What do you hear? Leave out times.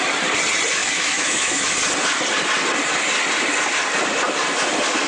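Steam locomotive (LNER A4 No. 60007) heard close up with a steady hiss of steam.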